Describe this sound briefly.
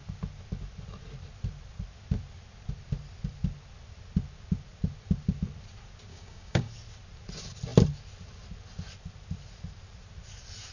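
Plastic wood-glue bottle tapping and knocking lightly on cut-out wooden pieces as glue is dotted on.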